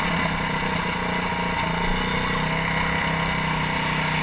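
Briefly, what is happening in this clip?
BM Motard 200 supermoto's small single-cylinder engine running while riding.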